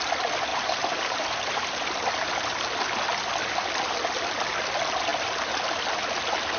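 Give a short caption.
Shallow rocky stream with water rushing and splashing over small cascades between boulders, a steady babbling rush.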